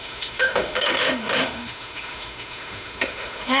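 An aluminium pot lid is lifted off with a few metal clanks about a second in. After that comes the soft, steady hiss of pork humba sauce simmering in the uncovered pot.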